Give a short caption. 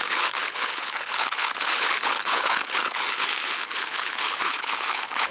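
Potato chip bag crinkling and rustling as it is handled, with chips pouring out of it into a camp cooking pot.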